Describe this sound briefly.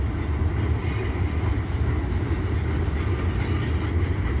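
Freight train of tank cars and boxcars rolling past close by: a steady rumble of steel wheels on rail, with regular clacks as the wheels cross the rail joints.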